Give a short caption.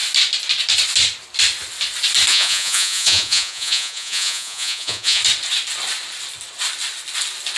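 A Doberman chewing and tearing at a toy.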